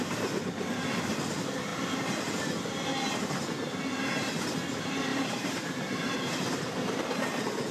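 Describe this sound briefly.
Florida East Coast Railway double-stack container freight train rolling past: a steady rumble of wheels on rail with regular clacks from the wheels.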